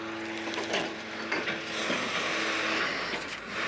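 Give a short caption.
Truck-mounted borewell drilling rig running: a loud, steady mechanical drone from its engine and drilling machinery, with sharp knocks here and there.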